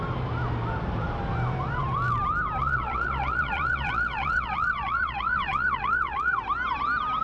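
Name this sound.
truck traffic, siren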